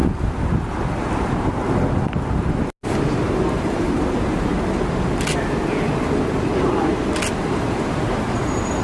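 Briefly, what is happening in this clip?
Outdoor street ambience: a steady low rumble of traffic and idling vehicles.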